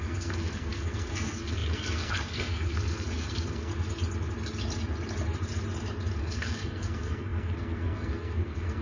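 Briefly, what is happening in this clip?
Just-boiled water pouring in a steady stream from an electric kettle into a cooker pot, with a steady low hum underneath.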